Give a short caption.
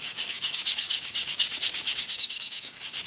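Bronze bristle brush scrubbing back and forth on the oiled knurling of a rusty steel barbell, working off surface rust.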